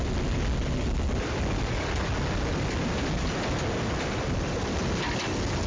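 Strong wind buffeting the microphone and sea water rushing past a sailing yacht's hull as it sails fast through rough seas, heard as a steady, loud rush of noise.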